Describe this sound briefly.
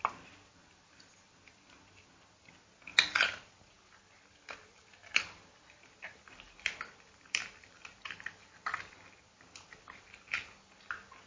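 A dog chewing and biting chicken.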